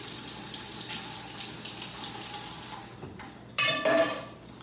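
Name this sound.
faucet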